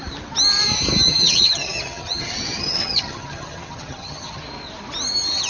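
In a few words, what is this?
bird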